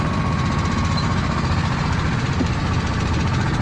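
Go-kart engines idling on the grid, a steady rapid beat.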